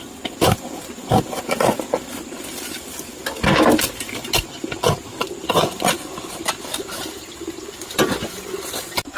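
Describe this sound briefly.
Scattered, irregular knocks and taps, some much louder than others, over a steady high-pitched insect drone.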